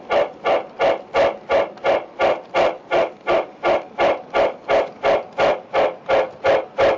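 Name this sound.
model train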